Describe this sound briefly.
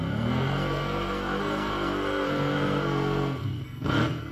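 ATV engine revving in short bursts.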